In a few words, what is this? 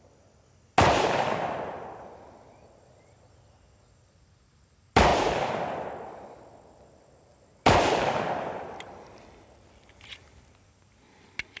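pistol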